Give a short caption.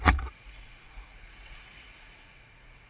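Go-kart driving, heard from an onboard camera: a steady faint whine runs underneath, and several short, loud knocks and rumbles from the kart's chassis break in at irregular moments.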